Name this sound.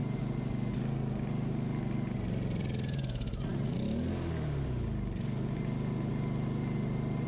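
generator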